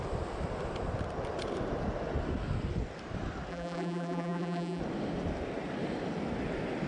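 Ocean surf rushing on the beach, with wind buffeting the microphone in low gusty rumbles that ease about two and a half seconds in.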